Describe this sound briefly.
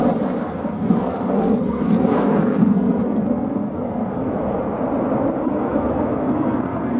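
Eurofighter Typhoon's twin EJ200 turbofans in afterburner passing overhead.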